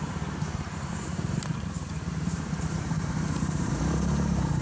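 A motor vehicle engine running steadily at low revs, its hum swelling about four seconds in.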